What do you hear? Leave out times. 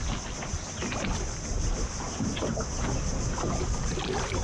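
Wind gusting on the microphone aboard a fiberglass fishing boat.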